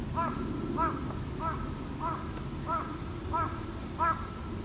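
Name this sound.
crow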